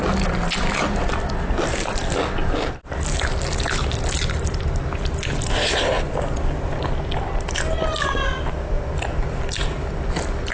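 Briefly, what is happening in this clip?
Close-miked eating sounds: chewing and lip smacking as rice mixed with kadhi is eaten by hand, with many small mouth clicks throughout.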